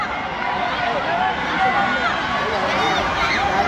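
Many spectators' and coaches' voices shouting over one another in a large hall, a steady din of overlapping calls with no single voice standing out.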